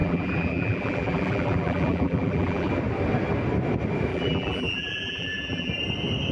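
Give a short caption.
81-760A "Oka" metro train pulling into the station and braking: a loud rumble of wheels on rails with a steady high squeal and a whine that falls in pitch as it slows.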